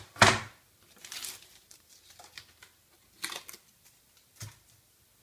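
A few sharp knocks and rustles in a small room: two loud knocks close together at the start, then scattered softer knocks.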